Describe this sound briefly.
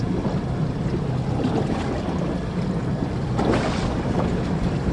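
Wind rumbling over the microphone aboard a moving boat, over a steady low hum and rushing water.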